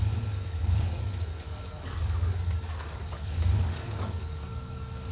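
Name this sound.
engine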